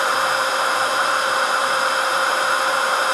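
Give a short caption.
Electric heat gun running steadily on full heat, its fan blowing a constant rush of air with a steady whine, drawing about 1,300 watts.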